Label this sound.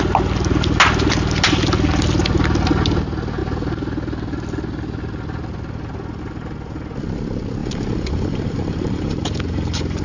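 car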